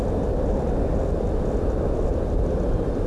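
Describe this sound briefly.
Steady low wind rumble on the microphone of a camera set on the ground.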